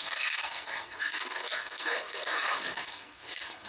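Inflated latex modelling balloons rubbing against each other in the hands as a red balloon bubble is twisted and tied into the sword. The sound is a scratchy rubbing broken by several sharp ticks.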